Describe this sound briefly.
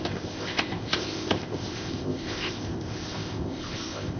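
Cloth rubbing and wiping across a wooden countertop.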